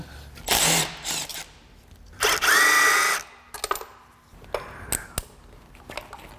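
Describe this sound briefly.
Hand work on a bare Honda K-series engine: clicks, rattles and scraping as the wiring harness and its plastic connectors are unclipped and pulled off.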